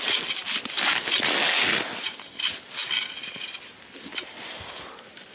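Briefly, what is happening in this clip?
Packed snow crunching and scraping as a child digs into a quinzhee snow shelter, with rustling of a winter jacket close by.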